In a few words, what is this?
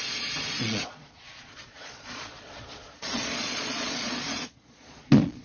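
aerosol spray can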